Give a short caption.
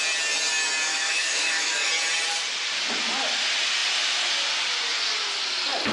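Angle grinder running steadily as it grinds the edge of an aluminium sheet fan shroud down to the marked line.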